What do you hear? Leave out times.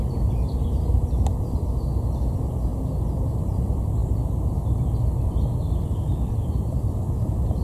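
Steady low outdoor rumble with faint, scattered chirps of distant small birds.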